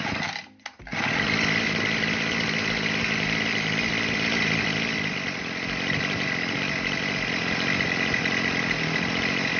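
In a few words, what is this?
brushcutter engine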